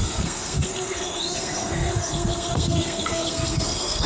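Outdoor ambience over an open field: a bird repeats a short swooping call every second or two, with a brief rapid chirping trill near the end. A low, irregular rumble of wind buffets the microphone underneath.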